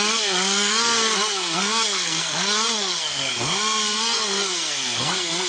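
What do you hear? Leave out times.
Husqvarna 560 XP two-stroke chainsaw cutting through a fallen tree trunk.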